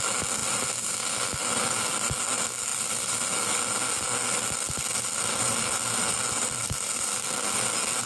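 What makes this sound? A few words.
welder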